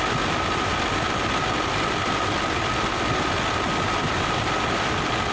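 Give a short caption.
A steady machine drone like an idling engine, with a constant high whine running through it at an even level.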